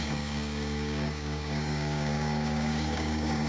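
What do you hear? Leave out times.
Homemade drill built from a 12-volt 775 DC motor, running with a steady whine as its thin bit bores into a block of wood.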